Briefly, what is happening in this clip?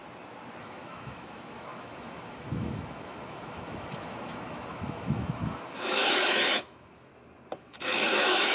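A sandpaper-wrapped wooden block rubbed back and forth by hand over a Gibson Les Paul's wooden headstock. After a quiet start.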